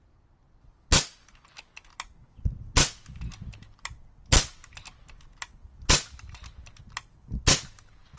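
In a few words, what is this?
air rifle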